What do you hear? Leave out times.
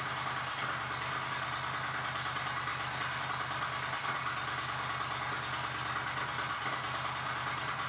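Yamaha V Star 950's air-cooled V-twin idling steadily through its aftermarket Cobra exhaust.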